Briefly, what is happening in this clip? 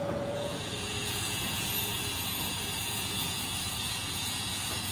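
Drill press running as it bores holes in the steel centre disc of a rickshaw wheel rim: a steady motor hum with scattered sharp metal ticks and knocks.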